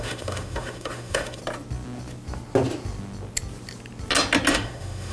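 Light metallic clicks and clinks of hand tools as a spark plug is threaded into a blower's engine cylinder and a chrome socket and extension are brought to it. The loudest cluster of clinks comes about four and a half seconds in.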